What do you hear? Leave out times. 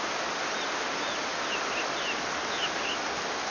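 A steady rushing outdoor noise.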